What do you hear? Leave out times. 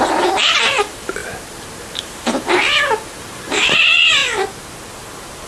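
Kittens play-fighting, one crying out in a series of whiny meows.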